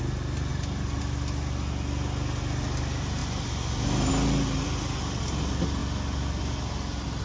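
Argo amphibious ATV engine running steadily as the vehicle drives over rough ground. It swells briefly about halfway through.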